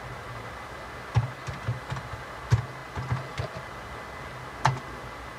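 Keystrokes on a computer keyboard: a few scattered key presses, a quick run of them in the middle, and one more key press about four and a half seconds in. A faint low hum runs underneath.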